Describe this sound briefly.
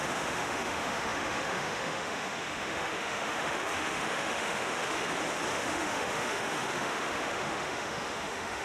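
Ocean waves breaking.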